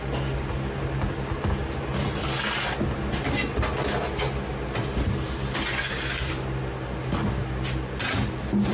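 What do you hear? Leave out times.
Cast metal mold halves and wooden boards being handled and set down on a stainless-steel worktable: scattered knocks and metallic clinks, with a few short scraping rustles, over a steady low hum.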